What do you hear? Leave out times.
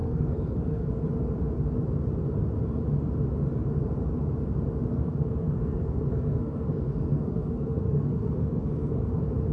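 Steady in-flight cabin noise of a Boeing 717: the even rush of airflow and the constant hum of its two rear-mounted Rolls-Royce BR715 turbofan engines, with a few steady tones held throughout.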